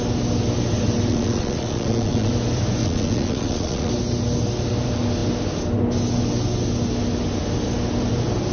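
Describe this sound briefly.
Gravity-feed compressed-air spray gun hissing as it sprays clear coat onto a car's side panels.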